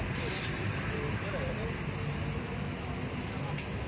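Steady rumble of road traffic, with indistinct voices talking underneath.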